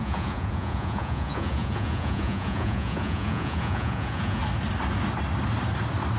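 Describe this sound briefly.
Freight train of loaded centerbeam flatcars rolling past close by: a steady rumble of steel wheels on rail, with scattered clicks over the rail joints and a few brief high squeaks now and then.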